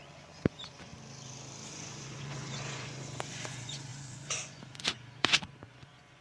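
A motor's low hum swells for a few seconds and fades again. A few sharp clicks or knocks sound over it, the loudest about half a second in.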